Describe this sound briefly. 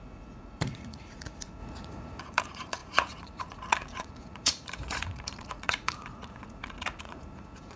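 Plastic body of a Minolta Riva 100AF compact 35mm film camera being handled: irregular sharp clicks and knocks as its back door is opened and closed and a film cartridge is handled.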